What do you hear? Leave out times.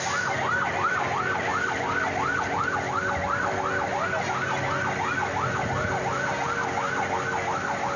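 Fire truck siren sounding a fast yelp.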